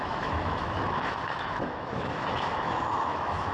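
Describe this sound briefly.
Ice hockey skate blades scraping and carving on rink ice in a continuous irregular hiss, with a few sharp stick-and-puck clacks.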